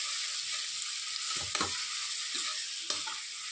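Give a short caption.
Sliced onions and green chillies frying in hot oil in an aluminium pressure cooker, hissing and sizzling, while a metal slotted spoon stirs and scrapes against the pot. The sizzle drops away and returns several times as the food is turned.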